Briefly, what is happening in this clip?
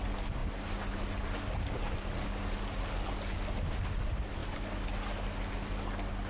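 Wind buffeting the microphone over choppy water washing against a floating fishing raft's pilings, with a steady low hum underneath.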